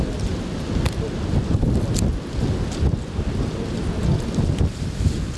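Wind buffeting the microphone outdoors, a steady uneven low rumble, with a few faint clicks scattered through it. No gun blast is heard.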